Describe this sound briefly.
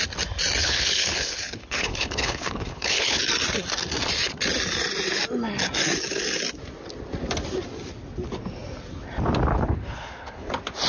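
A snow brush and scraper scraping and sweeping packed snow and ice off a car's windows and body, in a long run of rough strokes with short pauses between them.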